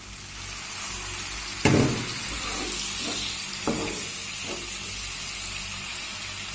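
Water poured into a hot pan of frying fish and vegetables hits with a sudden loud sizzle about one and a half seconds in, then keeps sizzling while it is stirred in, with a sharper knock about two seconds later. The sizzle drops away near the end as the water settles into a gravy.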